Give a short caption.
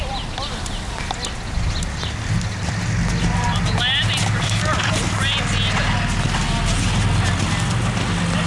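A ridden horse's hoofbeats on sand arena footing as it canters past.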